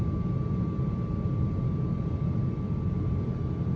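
Boeing 777-200ER engine and airflow noise heard inside the passenger cabin: a steady low rumble with a faint, constant whine above it, shortly after takeoff.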